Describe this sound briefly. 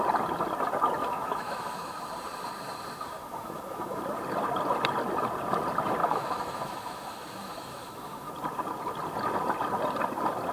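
Scuba diver breathing through a regulator underwater, heard muffled through the camera housing.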